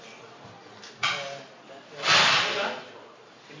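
A man's voice in a hesitant pause between phrases: a short vocal sound about a second in, then a louder, breathy vocal burst a little past the middle.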